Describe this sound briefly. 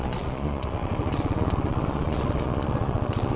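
Royal Enfield Classic 500 single-cylinder engine running steadily while the motorcycle cruises on the open road.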